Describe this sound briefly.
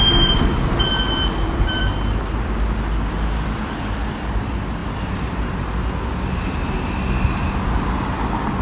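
City intersection traffic: a Hino diesel truck's engine rumbling as it pulls close past.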